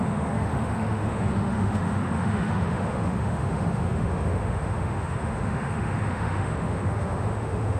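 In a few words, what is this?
aircraft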